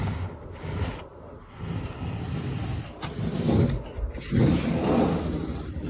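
Paper pages of a colouring book being handled and turned, rustling in several swells.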